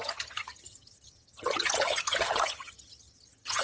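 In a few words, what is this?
kiwi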